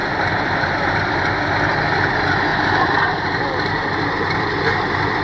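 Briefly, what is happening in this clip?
Heavy truck engine idling steadily.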